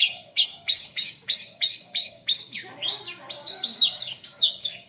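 Long-tailed shrike (cendet) calling in a run of sharp, repeated notes, about three a second, turning quicker and more varied about halfway through.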